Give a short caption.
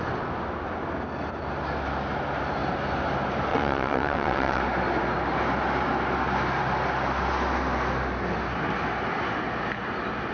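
Steady city street traffic with electric trams running on street track, a low engine hum among it and a few faint high squeaks.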